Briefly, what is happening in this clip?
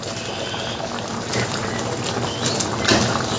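Pork stew simmering in an aluminium wok, with a steady bubbling, and scattered clicks and scrapes from a wooden spatula stirring against the pan.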